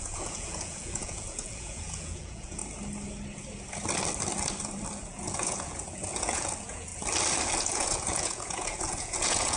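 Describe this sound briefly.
Storm wind gusting hard, with rain driven against the window glass.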